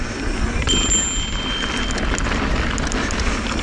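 Mountain bike riding fast over a pump track: wind rushing over the action-camera microphone and the tyres rolling on concrete, then dirt, with scattered small rattles and clicks. A thin high whine sounds for about a second and a half, starting about a second in.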